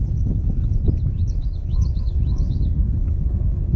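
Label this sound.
wind noise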